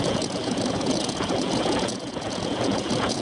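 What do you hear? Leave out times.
Road bicycle ridden at racing speed, heard from a camera on its handlebars: wind rushing over the microphone with frequent small rattles and knocks from the bike over the road, swelling louder every so often.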